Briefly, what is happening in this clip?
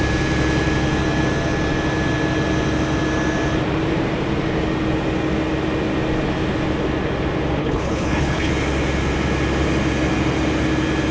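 A heavy engine running steadily at a constant speed, a loud unchanging drone with a few held humming tones.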